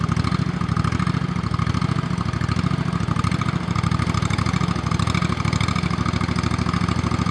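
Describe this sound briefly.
The 25-horsepower Briggs & Stratton engine of a single-axle hydraulic-drive tractor running steadily under way.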